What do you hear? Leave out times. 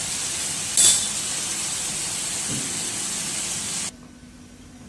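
Mutton and bitter gourd frying in a non-stick wok.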